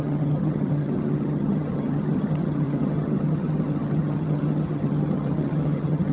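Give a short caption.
Steady low mechanical drone of the ferry's machinery, filling its enclosed steel vehicle deck.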